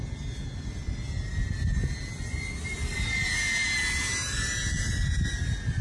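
DJI Avata FPV drone's propellers whining, swelling to a peak about four seconds in as it passes close by, then easing off. Low wind rumbles hit the microphone now and then.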